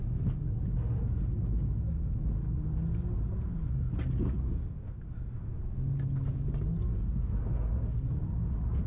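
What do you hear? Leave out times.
Naturally aspirated Ford FG Falcon engine heard from inside the cabin, revving up and down with the throttle as the car is driven around a wet skid pan.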